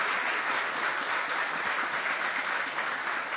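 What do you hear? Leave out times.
Audience applauding.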